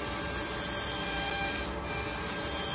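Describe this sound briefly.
CNC cutting machine running a cut, making a steady, even hissing mechanical noise.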